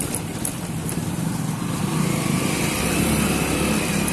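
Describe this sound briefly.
Motorcycle running at low speed over a rough dirt lane, a steady engine and road rumble.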